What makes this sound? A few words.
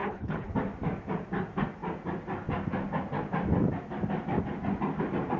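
steam locomotive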